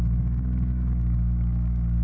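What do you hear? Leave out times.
RC model airplane's engine running on the ground, close to the microphone, its throttle repeatedly opened and closed so the pitch rises and falls.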